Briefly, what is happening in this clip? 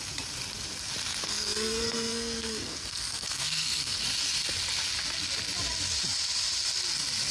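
Wild boar meat sizzling as it fries, with small crackling pops of fat spurting out; the sizzle swells and falls back a few times.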